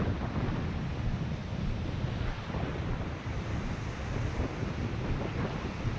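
Breaking surf washing in and out around the feet, with strong wind buffeting the microphone.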